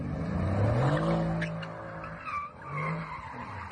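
Car engine revving, rising in pitch about a second in, with tyres squealing in wavering screeches as the car skids.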